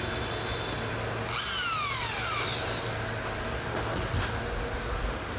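Electric drill driving a metal screw through a hinge into an aluminium window frame in one burst of about a second and a half, its whine falling as the motor spins down. A steady low hum runs underneath.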